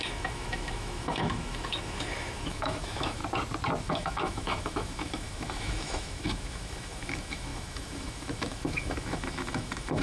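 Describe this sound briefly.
Scattered light clicks and taps of steel and cast-iron hand-plane parts (Stanley No 5 iron, chip breaker and frog) being handled and fitted together on a wooden bench.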